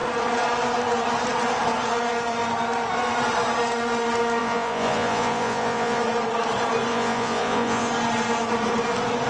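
Massed vuvuzelas blown by a stadium crowd, a loud, steady drone held on one low pitch with its overtones, over the general noise of the crowd.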